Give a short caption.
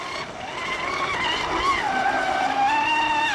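Promise Hobby Falcon catamaran RC boat's Castle 2028 brushless electric motor whining at high speed, the pitch sliding up and down with throttle through the turns.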